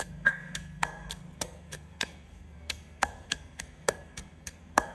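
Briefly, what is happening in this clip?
Wooden pestle pounding lemongrass, garlic, shallots and turmeric in a stone mortar to a curry paste.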